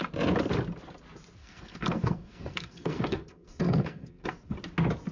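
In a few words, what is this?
engine parts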